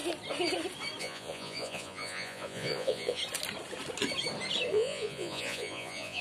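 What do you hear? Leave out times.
Several chickens clucking quietly in short, scattered calls, with the light scurry of their feet.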